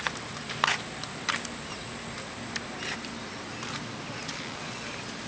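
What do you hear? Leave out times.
Outdoor street ambience: a steady low hum and hiss.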